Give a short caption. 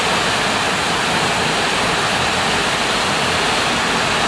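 Shiraito Falls.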